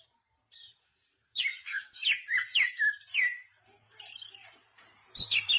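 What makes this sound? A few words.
leafbird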